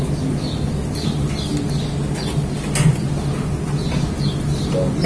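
Small birds chirping over and over above a steady low mechanical hum, with one sharp click about halfway through.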